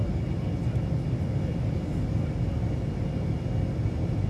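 Steady jet airliner cabin noise in flight, heard at a window seat beside the engine: a constant low rumble of the jet engine and rushing air, with a faint steady hum on top.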